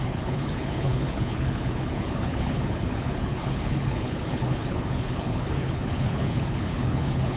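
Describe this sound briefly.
DAF XG+ truck cruising at steady motorway speed, heard inside the cab: an even low engine drone under steady road and tyre noise.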